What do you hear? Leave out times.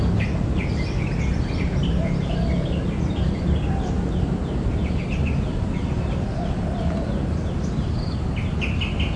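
Yellow-vented bulbuls calling.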